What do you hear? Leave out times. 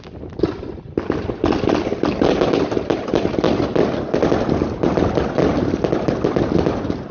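A Lightning Strike firework going off. It opens with a sharp bang and a short hiss.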